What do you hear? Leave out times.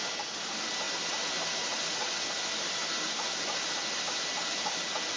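VanDam 570 printing machine running in production.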